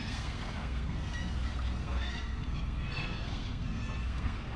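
A flock of gulls calling, many short cries overlapping one another over a low steady rumble.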